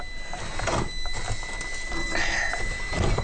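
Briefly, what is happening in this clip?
Traxxas TRX-4M micro crawler with a PN Racing 90-turn high-torque 180 brushed motor crawling over rocks.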